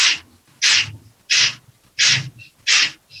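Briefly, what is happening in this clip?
A woman doing breath of fire.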